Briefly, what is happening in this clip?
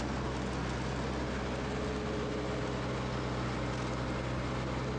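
Tractor engine running steadily at constant speed.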